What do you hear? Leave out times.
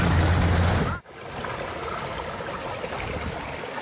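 Shallow mountain stream running over stones.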